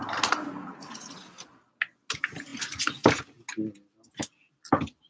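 Rustling handling noise for the first couple of seconds, then a string of separate sharp knocks and clicks, irregularly spaced, as someone moves about the room handling things.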